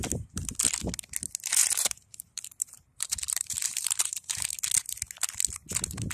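Shiny foil blind-bag wrapper crinkling and crackling irregularly as a gloved hand pulls it from its box and crumples it.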